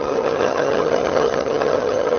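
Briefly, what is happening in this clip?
Plastic toy cars pushed by hand along rough concrete, their wheels rolling with a steady noisy rumble and rattle. The sound changes abruptly several times as one toy gives way to the next.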